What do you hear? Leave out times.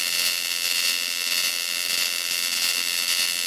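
TIG welding arc giving a steady buzzing hiss as silicon bronze filler rod is fed in, brazing a crack in a cast iron fire grate.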